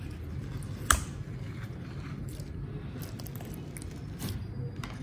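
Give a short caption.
Clear slime pressed, stretched and folded by hand.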